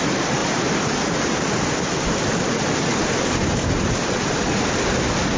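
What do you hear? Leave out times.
Whitewater rushing and splashing around a packraft, heard close up from the boat, with water and wind buffeting the microphone. The sound is a steady, dense noise.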